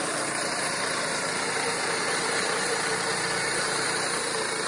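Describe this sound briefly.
Portable bandsaw mill running steadily: its small engine drives the band blade as it saws lengthwise through a hardwood log.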